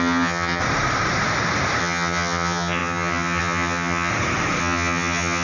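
Steady rushing of a swollen, muddy flash-flood torrent pouring down a hillside after heavy rain, with a brief low tone near the start.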